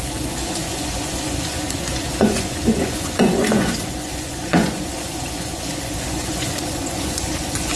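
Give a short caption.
Baby squid frying in oil in a pan, sizzling steadily, while a metal spatula scrapes and clacks against the pan as it turns them.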